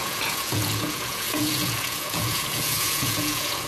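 Chopped tomato and pepper sizzling in hot palm oil with onions, a steady hiss, while a spoon stirs them round the pot and knocks against it several times.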